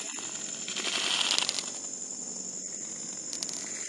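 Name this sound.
campfire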